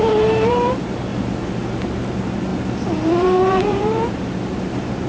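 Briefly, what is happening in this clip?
Sleeping cat snoring.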